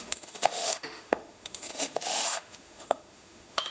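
Chef's knife slicing a ginger root into coins on a wooden cutting board: about eight sharp, irregularly spaced knocks as the blade strikes the board, with short scraping rasps as it cuts through the root.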